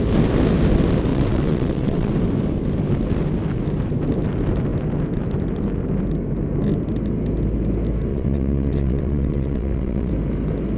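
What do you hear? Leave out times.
Earthstar JT2 Thunder Gull ultralight's engine and propeller running steadily, with the rush of air over the airframe-mounted camera.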